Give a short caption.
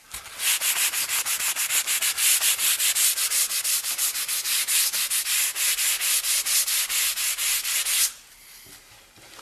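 Sanding sponge rubbed by hand back and forth over a white-primed, black-glazed oak cabinet door: a dry, scratchy sanding sound in long runs with a few short pauses. The sanding takes the surface whiter while the black glaze stays dark in the open oak grain.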